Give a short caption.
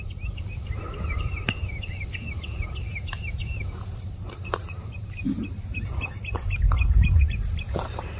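Insect chorus.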